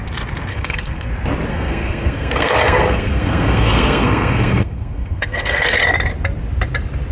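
Small metal objects clinking and scraping as they are handled, in two bouts, the second with a short ringing clink.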